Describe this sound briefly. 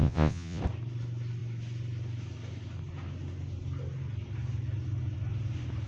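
A steady low motor hum.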